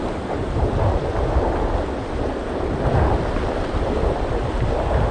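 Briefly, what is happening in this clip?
Fast mountain river water rushing over rocks, with wind buffeting the microphone in a low rumble.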